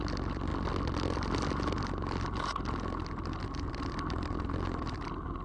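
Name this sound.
vehicle engine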